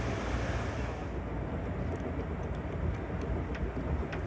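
Amtrak California Zephyr passenger train running, heard from inside the car as a steady low rumble, with a few faint clicks in the second half.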